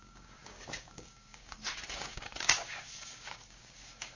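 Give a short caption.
Picture book being handled and its page turned: soft paper rustles and small scattered clicks.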